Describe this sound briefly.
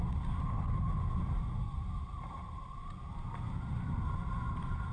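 Wind rushing over a GoPro camera mounted on the strut of a flying kite: a steady low buffeting, with a thin whistle that wavers slightly in pitch.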